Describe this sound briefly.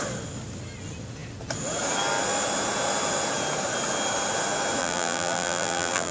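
Small nail polish dryer's fan motor running steadily.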